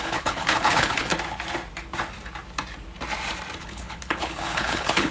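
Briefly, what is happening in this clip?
Small white decorative pebbles clicking and rattling as they are tipped from a plastic bag and spread by hand over the soil of a potted snake plant, with the bag crinkling.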